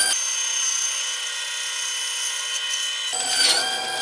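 Band saw running, its blade cutting through the thick leather and rubber sole of a Goodyear-welted boot, with a steady machine whine. The blade strains against the tough sole, and the whine dips in pitch twice near the end as the cut bogs it down.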